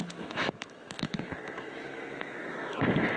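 Handling noise from a phone being moved around: a string of sharp, irregular clicks and knocks on the microphone.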